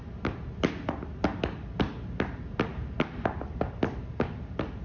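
Heeled dance shoes striking a plywood board in zapateado footwork: sharp taps and stamps, about three a second in an uneven, syncopated rhythm, each with a short wooden ring.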